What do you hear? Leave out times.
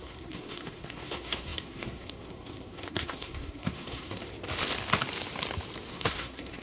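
Bubble-wrap packaging being handled and unwrapped: dense, irregular crinkling and crackling rustles.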